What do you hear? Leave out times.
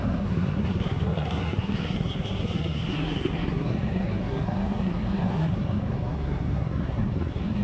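Indoor racing go-kart running at steady speed, a loud, even low drone with no changes in pitch.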